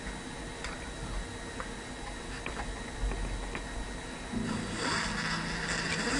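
Steady hiss of a webcam's built-in microphone with a few faint clicks, and a short rustling noise about four and a half seconds in.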